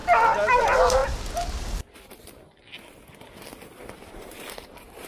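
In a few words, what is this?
dog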